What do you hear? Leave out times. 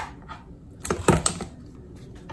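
Chef's knife cutting raw chicken thigh into chunks, the blade knocking on a plastic cutting board.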